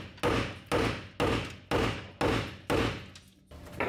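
Hammer striking metal: steady blows about two a second, seven strikes, each ringing briefly, then the hammering stops.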